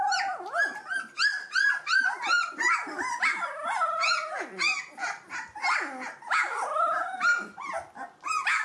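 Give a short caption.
Two-week-old Gordon Setter puppies whining and squealing.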